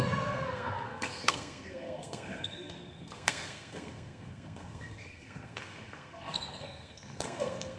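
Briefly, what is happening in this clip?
Badminton rally: irregular sharp hits of rackets on the shuttlecock and thuds of players' footwork on a wooden court, echoing in a large sports hall.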